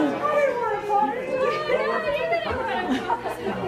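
Several people talking over one another: indistinct chatter, no single voice clear.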